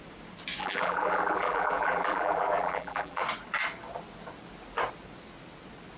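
Plastic balls rattling and rolling around a cat's ball-track toy as a kitten bats at them. A dense clatter lasts about two seconds, then a few separate clicks follow.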